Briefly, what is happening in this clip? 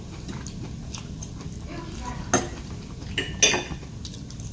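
Someone chewing a mouthful of salad and eggs while a knife and fork clink and scrape on a ceramic plate.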